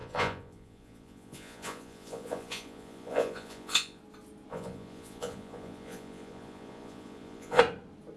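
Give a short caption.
Steel parts clanking and knocking on a steel workbench.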